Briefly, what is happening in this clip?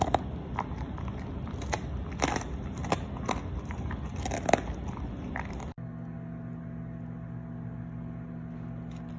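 A husky chewing and crunching food: a rapid run of sharp crunches. After a cut, the husky bites and crunches a raw bok choy stalk held out by hand, in scattered bursts of crunches over a steady low hum.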